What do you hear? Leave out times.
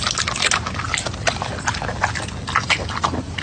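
Yellow Labrador retriever biting and chewing tomatoes picked from the plant.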